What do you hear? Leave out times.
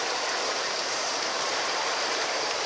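Water from a small rock-wall waterfall fountain pouring and splashing steadily into its pool, with a constant rushing hiss.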